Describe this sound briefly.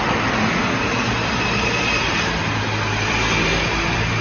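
Street traffic on a rain-wet road.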